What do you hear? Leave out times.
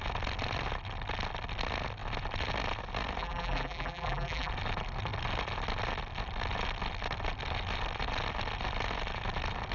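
Wind rushing and buffeting over the microphone of a handlebar-mounted camera on a moving road bike, a steady loud rumble that flickers throughout.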